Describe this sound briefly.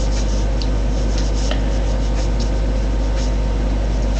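A pen drawing on paper: many short, scratchy strokes, over a steady low hum.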